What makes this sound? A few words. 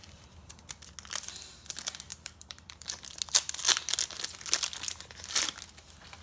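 foil wrapper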